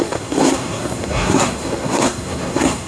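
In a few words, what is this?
chewing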